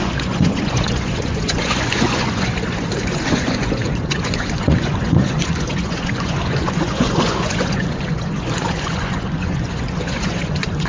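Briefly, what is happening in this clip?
Distant aerial fireworks shells bursting with low booms, spaced irregularly.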